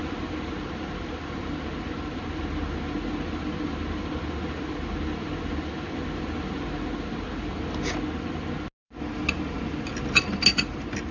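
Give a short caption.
A steady hum with scattered clicks and rustles of a phone being handled close to the microphone.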